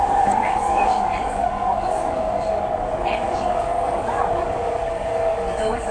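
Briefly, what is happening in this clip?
Toei Mita Line 6500-series electric train braking toward a stop: the traction motor whine falls steadily in pitch and fades as the train slows, over a steady rumble of wheels on rail, heard from inside the rear cab.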